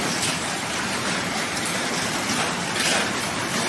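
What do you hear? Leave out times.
Steady rain falling, with a few louder drops splashing now and then.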